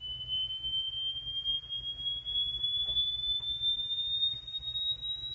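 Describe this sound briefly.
Sine-wave test sweep played through the RCA STS-1230 loudspeaker, a single pure tone gliding slowly upward from about 2,700 Hz to about 3,700 Hz. It is picked up by a microphone sitting on the cabinet's back panel, to check for cabinet resonance after lining the enclosure with sound deadener pads.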